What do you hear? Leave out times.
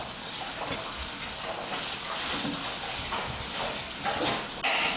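Wooden rolling pin working a sheet of fondant on a worktop.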